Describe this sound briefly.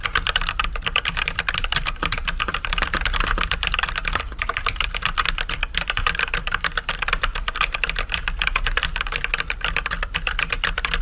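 Continuous typing on an Archon AK87 hot-swap mechanical keyboard fitted with unlubed Everglide Red 67g linear switches with switch films and Leopold white PBT keycaps: a dense, steady stream of keystrokes at a normal typing pace.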